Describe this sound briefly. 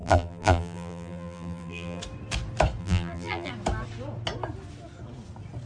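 Cleaver chopping braised goose on a thick round wooden chopping block.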